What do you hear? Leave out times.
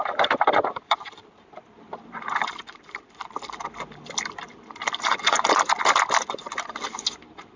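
Hands unpacking a white plastic stay-wet palette: irregular bursts of rustling and scraping, with sharp clicks and knocks as the cardboard sleeve slides off, the plastic lid comes open and the paper sheets are lifted out.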